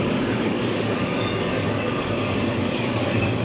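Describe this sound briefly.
Freight cars of a CSX intermodal train rolling past, heard from inside a car.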